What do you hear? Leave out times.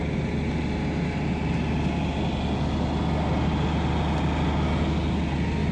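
Tracked excavator's diesel engine running loud and close.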